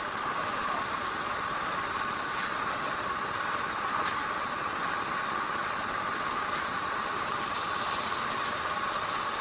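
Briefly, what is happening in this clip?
Band saw running steadily while its blade cuts through a thick block of wood.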